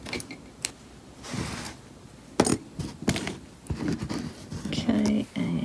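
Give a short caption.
Handling noise as embroidery thread is readied for the needle: a few short sharp clicks and taps with a brief soft rustle.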